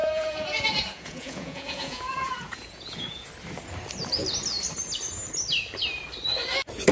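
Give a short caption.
A goat bleating.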